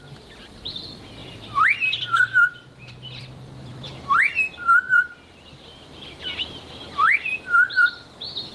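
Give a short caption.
A pair of southern boubous duetting: a quick rising whistle from the female, answered at once by the male's short lower note.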